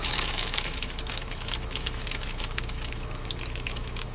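Clear plastic bag crinkling and rustling in a hand as a waxworm is fished out of it: a dense, uneven run of small crackles.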